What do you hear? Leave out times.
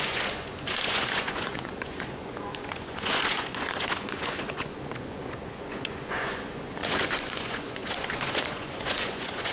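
Plastic poly mailer bag crinkling and rustling in irregular bursts as it is handled and opened.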